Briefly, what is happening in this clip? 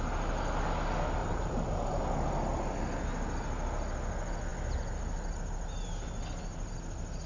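Steady, pulsing chirring of insects such as crickets on a summer day, over a broad low rumble.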